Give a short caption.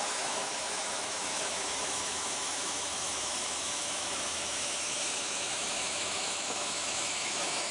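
Handheld plasma cutter cutting through thin sheet steel.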